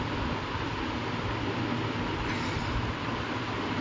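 Steady background noise, a low rumble with a faint hum and hiss, with a brief higher hiss about two and a half seconds in.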